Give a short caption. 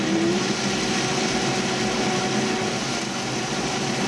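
Vitamix Professional Series 750 blender starting its pre-programmed soup cycle: a click or two as it is switched on.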